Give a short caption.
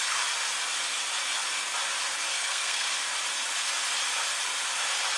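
Steady hiss of water running from a bathroom tap, with a few light splashes as a small dog is washed by hand in a bowl of water.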